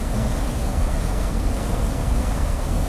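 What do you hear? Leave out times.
Steady, loud rush of falling water, like a heavy downpour of spray, with a deep rumble underneath.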